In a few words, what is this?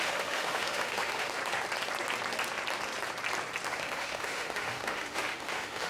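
applause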